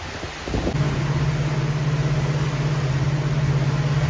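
Meridian 341 motor yacht's engines droning steadily at cruise, heard from inside the enclosed bridge, with a fine, rapid pulse in the drone. The first second is a gusty low rumble of wind on the microphone before the steady engine drone comes in.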